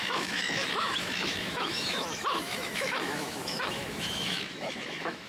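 Australian pelican chicks calling: a string of short, squeaky cries, about one every half second.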